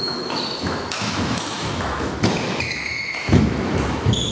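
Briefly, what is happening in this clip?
Table tennis ball being played: sharp pinging clicks of the celluloid ball off bats, the table and the wooden floor of a sports hall. The clicks come in clusters.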